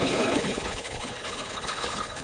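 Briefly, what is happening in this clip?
Traxxas Summit RC truck's electric motor and drivetrain whining in three bursts of throttle as it climbs loose sandy ground.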